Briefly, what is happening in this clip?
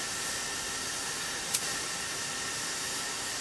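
Mori Seiki NH4000 DCG horizontal machining center running, a steady hiss and hum with several steady tones.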